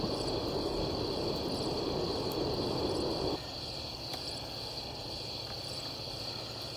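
Crickets trilling steadily in a high pitch over a low rushing noise that cuts off abruptly about three and a half seconds in, leaving the insect chorus and a few faint ticks.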